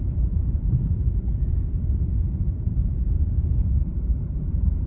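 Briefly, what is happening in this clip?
Steady road and engine rumble inside a moving car's cabin.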